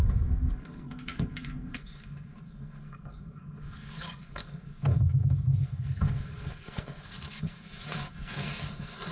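Scattered light clicks and handling noise, one loud knock about four and a half seconds in, then a run of short scuffing strokes as a cloth is rubbed over the inside of the fibreglass hull.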